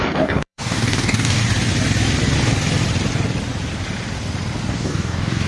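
Motorcycle engine running while the bike is ridden, with a brief gap in the sound about half a second in.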